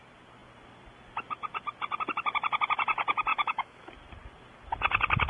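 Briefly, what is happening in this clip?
Barn owl in a nest box.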